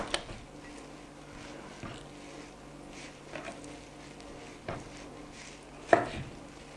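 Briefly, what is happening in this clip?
Knife cutting raw beef silverside into chunks on a wooden chopping board: scattered soft knocks of the blade on the board, with pieces of meat dropped into glass canning jars.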